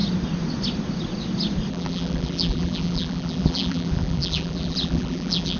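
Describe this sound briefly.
Country ambience.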